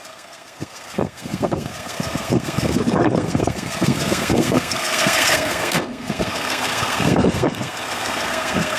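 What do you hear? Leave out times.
A 2013 GAZ Gazelle Business's 2.9-litre eight-valve inline-four engine idling steadily.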